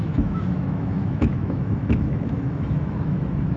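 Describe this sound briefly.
Steady low wind-and-water noise around an open boat.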